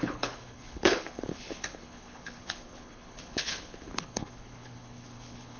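Irregular clicks and taps of a hand handling a portable mini electric sewing machine at its needle and presser foot, with two sharper clicks standing out, over a steady low hum.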